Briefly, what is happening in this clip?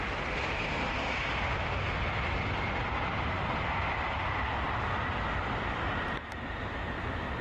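Jet engines of a Boeing 777 on final approach passing low.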